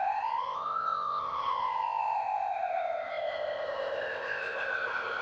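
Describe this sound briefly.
A siren wailing.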